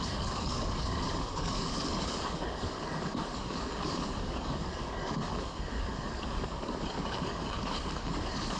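Dog sled running over packed snow: a steady hiss of the runners with wind on the microphone, and a couple of brief knocks midway.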